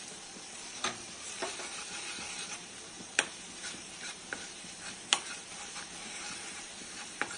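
Steel ladle stirring milk and mawa cooking down into rabri in a small steel saucepan, with about six sharp clinks of the ladle against the pan at uneven intervals over a steady hiss.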